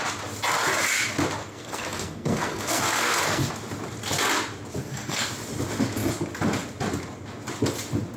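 Styrofoam boxes and plastic food containers being handled and packed: a series of irregular scraping and rustling noises, the loudest about half a second in and again around two and a half seconds in.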